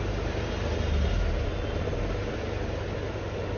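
Steady low hum of a replacement 15-volt air-conditioner fan motor running off its repaired control board, a sign that the board now works and the motor error is cleared.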